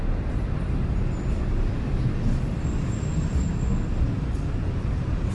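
Steady rumble of city road traffic, with vehicles passing continuously.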